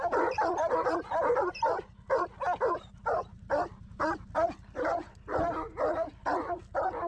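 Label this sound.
dog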